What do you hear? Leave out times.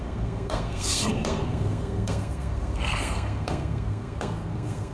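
A stylus tapping and clicking against an interactive display board's screen as figures are written, about a dozen sharp taps scattered through, with a couple of brief hisses and a steady low hum underneath.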